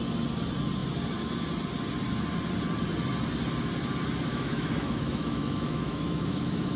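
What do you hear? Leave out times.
Hydraulic scrap metal baler running: its hydraulic power pack drones steadily under load as the rams compress scrap and push out a finished bale.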